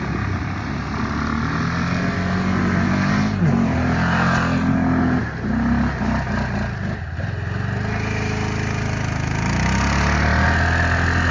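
ATV engines revving. The pitch climbs and then drops sharply about three and a half seconds in, and after a rougher, quieter stretch the engine runs high again until it drops off near the end.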